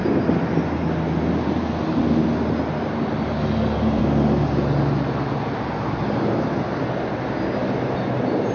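Steady road traffic noise: the engines of a line of cars running, with some wind on the microphone.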